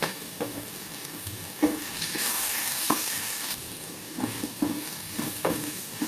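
Spiced potato cubes sizzling in oil in a frying pan while a wooden spatula stirs them, with scattered short knocks and scrapes of the spatula on the pan. The sizzling grows louder for about a second midway.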